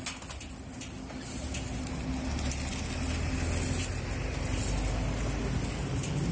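A motor vehicle engine running close by, a steady low rumble that grows louder about one and a half seconds in, with the crinkle of a thin plastic bag being opened.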